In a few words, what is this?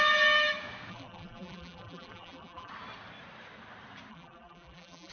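vehicle horn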